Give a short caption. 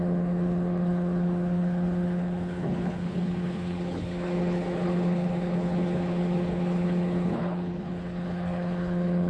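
Boat motor running at a steady cruising speed under way, with bursts of wash and wind noise now and then.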